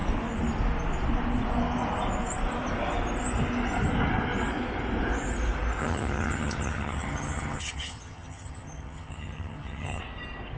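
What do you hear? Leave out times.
Street traffic noise.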